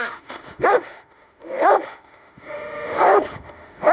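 A Rottweiler barking up at the training helper, four sharp barks about a second apart, the last one longer. The dog is guarding the helper without biting.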